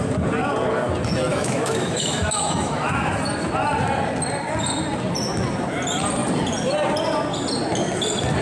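Basketball dribbled on a hardwood gym floor, with many short high-pitched sneaker squeaks and the chatter of spectators, all echoing in a large gym.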